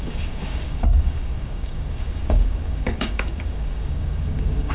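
A few scattered light clicks and knocks as a toddler handles coins and a plastic coin bank, with a heavier thump about a second in.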